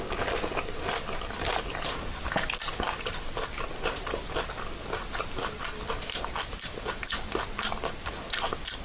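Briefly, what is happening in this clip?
Pani puri being eaten: crisp, hollow, water-filled puri shells crunching and being chewed, with many sharp crunches throughout.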